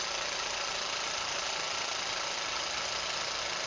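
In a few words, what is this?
impact wrench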